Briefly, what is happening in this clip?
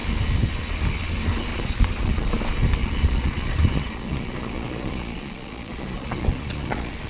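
Mountain bike rolling fast down a dirt trail, heard from a handlebar camera: steady tyre and trail rumble with wind buffeting the microphone, and now and then sharp clicks and knocks from the bike over bumps.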